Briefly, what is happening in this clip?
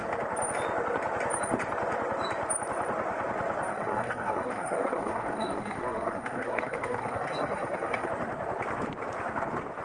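Off-road motorcycle engine running as the bike rides a rough dirt trail, heard from on the bike, its pitch wavering with the throttle.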